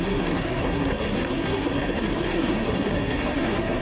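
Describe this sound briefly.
CSX freight train's open-top hopper cars rolling past: a steady, unbroken noise of steel wheels on rail.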